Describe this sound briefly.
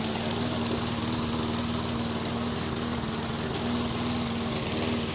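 Lawn mower running steadily, its motor hum wavering a little in pitch. A constant high insect trill runs underneath.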